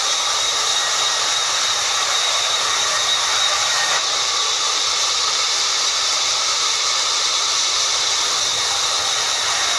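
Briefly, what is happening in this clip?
Sawmill band saw running steadily as a plank is ripped through it, a loud continuous hiss with a faint high whine.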